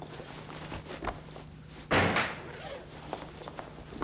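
A bathroom stall door being shut, with one loud bang about two seconds in and scattered lighter clicks and knocks before and after it.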